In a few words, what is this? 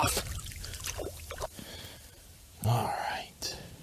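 human voice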